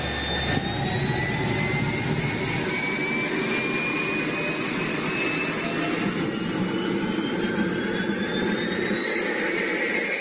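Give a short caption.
Pratt & Whitney PT6 turboprop engine of a Cessna 208 Caravan starting.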